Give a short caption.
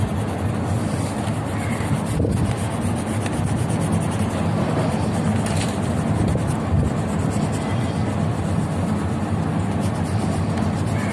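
Coloured pencil scratching on paper while shading in a drawing.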